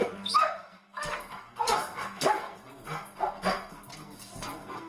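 Airedale terrier whining and yipping: a quick rising whine about half a second in, then a string of short, high barks, each dropping in pitch.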